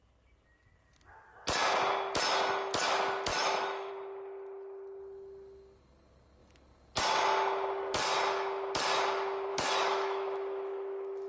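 Glock 19 9mm pistol firing 135-grain Federal Hydra-Shok DEEP: four shots in quick succession, then after a pause four more, each hitting a steel silhouette target that rings on as a steady clang.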